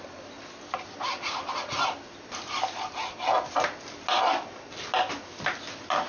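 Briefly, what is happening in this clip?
Kitchen knife chopping garlic and raw chicken on a chopping board: irregular knocks of the blade on the board, some in quick runs, with short rubbing sounds between strokes.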